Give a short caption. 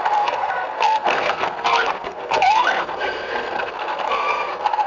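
RC car's motor running at speed, its pitch rising and falling as the throttle changes, over tyre and road noise with scattered clicks and knocks from the chassis bouncing over the asphalt, heard from a camera mounted on the car.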